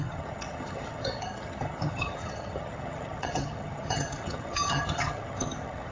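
Metal spoons clinking against ceramic soup bowls and plates as people eat, in scattered irregular clinks.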